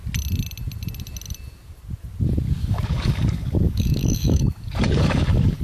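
A hooked fish thrashing and splashing at the water's surface close to a landing net, the splashes growing louder from about halfway through. Twice, briefly, a high fine whirr of a fishing reel being cranked.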